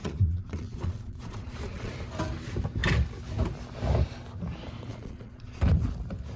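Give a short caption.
A towel being rustled and pushed around by hand, with scattered knocks and thuds against the washing machine's plastic front panel.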